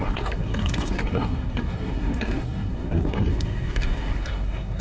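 Steady low hum inside a car, with scattered light crunches and rustles of popcorn being eaten and handled.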